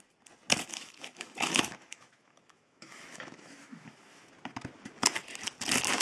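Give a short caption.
Kraft paper padded mailer envelope being handled and opened, its paper crinkling and crackling in irregular bursts.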